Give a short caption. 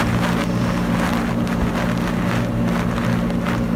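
Steady low background hum.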